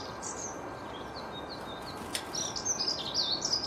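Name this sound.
songbird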